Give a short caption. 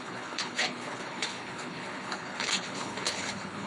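Latex twisting balloons being handled while their knots are tied together by hand: a scattered run of faint, short squeaks and rubs of rubber.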